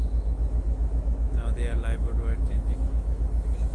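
Steady low machinery rumble pulsing rapidly and evenly, with a short burst of a voice in the middle.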